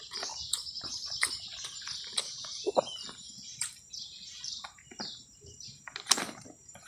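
Birds chirping, with faint clicks and smacks of eating by hand, fingers working rice on paper wrapping and lips smacking while chewing. The sharpest click comes about six seconds in.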